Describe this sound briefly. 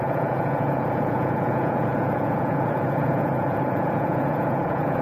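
BMW motorcycle engine running steadily while the bike cruises, picked up close to the engine. Its pitch and loudness hold nearly constant throughout.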